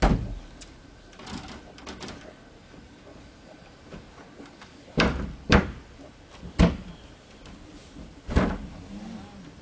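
Sharp knocks against a wooden plank wall: one just after the start and four more in the second half, irregularly spaced, with lighter taps about two seconds in.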